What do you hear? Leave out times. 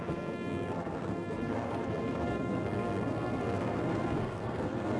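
Parrot Disco fixed-wing drone's electric pusher motor and propeller running at a steady high-pitched whine under high throttle, with wind rushing past.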